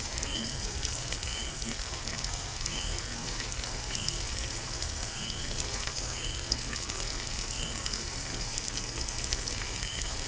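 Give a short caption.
Water running and trickling steadily through a beaver dam of sticks and mud.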